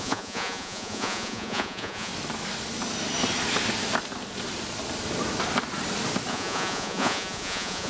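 Hard black plastic cabinet legs clacking and knocking together as they are picked from a pile and handled on a workbench, a sharp click every second or so over a steady hissing background noise.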